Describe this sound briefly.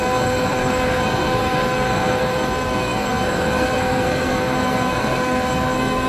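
FPV model plane's motor and propeller running with a steady pitched drone, over wind rush on the onboard camera.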